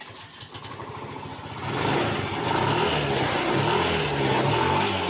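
Yamaha Fino 125 Blue Core scooter's fuel-injected single-cylinder engine running, idling at first and then revved up and down several times from about two seconds in. It is running normally with its throttle position sensor plugged back in, the fault behind MIL code 15.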